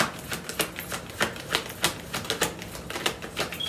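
Tarot cards being shuffled by hand: a quick, uneven run of sharp clicks and snaps, about four or five a second.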